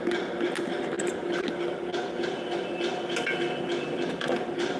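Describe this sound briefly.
Steady room hum with scattered light knocks and clinks throughout.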